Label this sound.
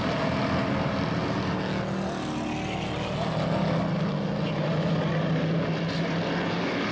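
race car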